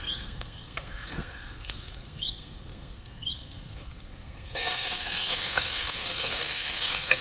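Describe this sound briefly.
Kitchen knife cutting an onion on a wooden cutting board: single cuts.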